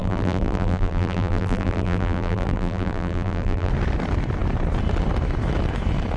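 Steady wind buffeting the microphone on a moving scooter: a loud rush, heaviest in the low end.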